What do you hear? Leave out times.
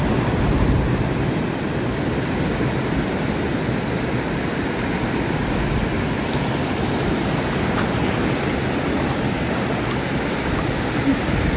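Ocean surf washing over shallow water at the shoreline: a steady rush of waves.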